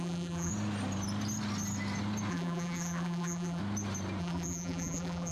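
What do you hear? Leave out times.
Off-road buggy's engine running hard at steady high revs as it climbs through deep mud.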